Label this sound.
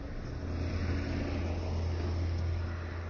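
vehicle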